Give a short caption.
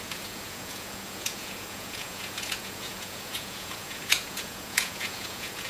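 Scattered light clicks, taps and rustles of thin card being handled: the cut card strips of a sliceform paper arch being woven through slots by hand, over a faint steady hiss.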